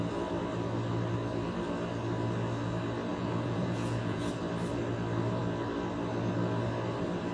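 Steady machine hum and hiss of the room, carrying several steady tones. About three and a half to four and a half seconds in come three faint, short, high scratchy ticks as chalk is rubbed onto the cue tip.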